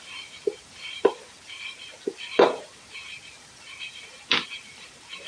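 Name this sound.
clicks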